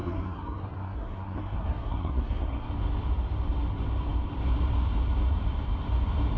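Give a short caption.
Motorcycle riding along a city street: a steady low engine rumble with wind and road noise.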